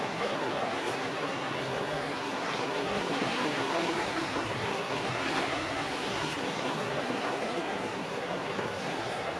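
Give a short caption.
Steady wash of small waves on the shore, an even noise that doesn't change through the clip, with a few faint high chirps scattered through it.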